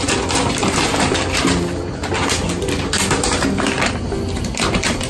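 Bengal kitten scratching in cat litter in a plastic litter box: a run of small gritty clicks and rustles, with a few sharper clicks later on.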